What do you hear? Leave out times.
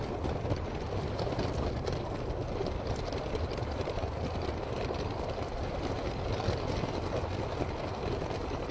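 LEGO train's motor and plastic wheels running along plastic LEGO track, heard up close from on board: a steady rattling whir with many fine clicks.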